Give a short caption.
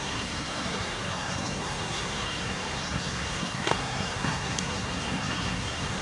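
Outdoor ambience on an open ground.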